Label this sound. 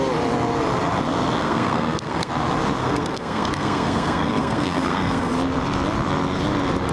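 dirt bike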